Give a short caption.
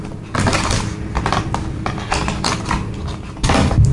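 Hard plastic packaging tray handled as neckband headphones are pried out of it.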